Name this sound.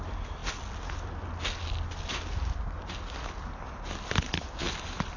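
footsteps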